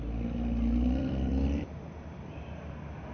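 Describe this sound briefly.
Diesel coach buses driving past one after another, engines running and accelerating, with road noise that swells and fades as each goes by.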